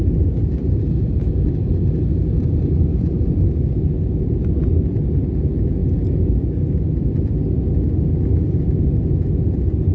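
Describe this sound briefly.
Steady low rumble of a jet airliner's cabin noise in flight, engines and airflow heard from a window seat.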